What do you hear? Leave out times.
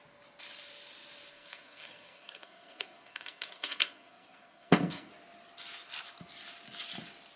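Kitchen prep clatter: utensils and dishes clinking and knocking, and a spatula stirring vegetable batter in a glass bowl.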